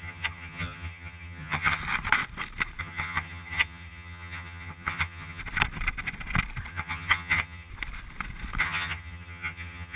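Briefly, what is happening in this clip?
Mountain bike running fast down a rocky dirt trail: frequent sharp knocks and rattles of the bike over stones and roots, with tyre noise on loose gravel and bursts of wind on the microphone.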